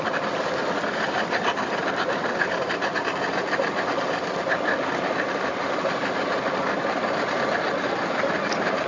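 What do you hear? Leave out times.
Outboard boat motors running at low speed in the water, a steady clattering mechanical drone. The outboard trailing blue smoke is the one the uploader says was making a lot of noise.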